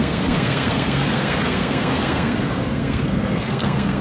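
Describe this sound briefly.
Airliner on approach, heard from far off as a steady low rumble under a hiss of wind and water.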